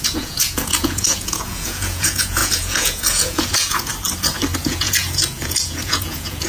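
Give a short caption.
Close-up chewing of a mouthful of rice and stir-fried food, a dense, irregular run of sharp clicks and crunches.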